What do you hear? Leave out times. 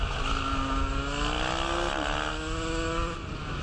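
KTM 125 dirt bike engine pulling hard through the gears, its pitch climbing in several runs that each break off at a shift or throttle lift, with wind rushing over the microphone.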